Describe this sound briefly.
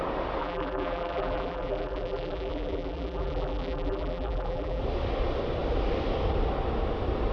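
Boeing 747-8F's four GEnx-2B turbofans running loud in reverse thrust during the landing rollout.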